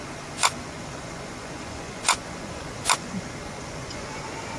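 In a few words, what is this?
computer mouse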